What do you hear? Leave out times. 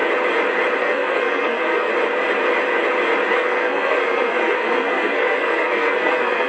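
O-gauge model diesel locomotive's onboard sound system playing a steady diesel engine idle, with no deep bass.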